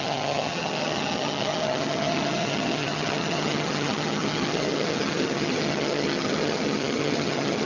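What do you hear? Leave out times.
Madrid Metro trains running through an underground station.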